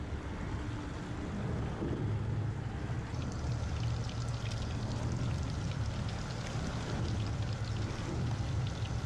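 Fish deep-frying in a pot of hot oil: a steady crackling sizzle that thickens about three seconds in, over a low steady rumble.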